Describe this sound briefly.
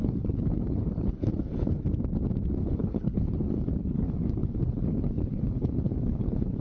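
Motorcycle riding at a steady speed, heard as a continuous low rumble of wind buffeting the microphone over the running engine, with no change in pace.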